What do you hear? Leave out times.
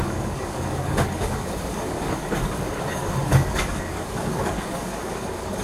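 Passenger train coaches running along the track, heard from an open doorway.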